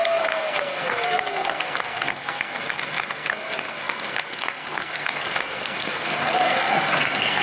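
Concert audience applauding, with loud sharp claps close by at a steady rate over the clapping of the crowd, and a few voices calling out. The applause swells near the end.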